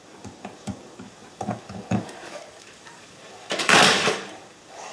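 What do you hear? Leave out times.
Light taps and scrapes of a plastic welder's hot tip working melted plastic into a plastic fuel tank, a few short knocks close together.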